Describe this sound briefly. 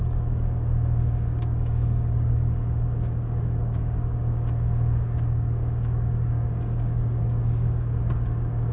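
Steady low drone of road and engine noise inside the cabin of a Brabus-tuned 2021 Mercedes-Benz CLS cruising at an even speed, with no revving or change in pitch.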